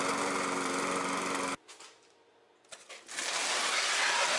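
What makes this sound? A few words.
lawn mower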